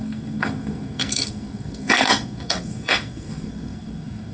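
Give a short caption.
Hard plastic clicks and knocks of a Samsung MLT-R204 imaging drum cartridge being taken apart by hand with a screwdriver. The cover strip comes off and parts are set down, giving scattered sharp clicks.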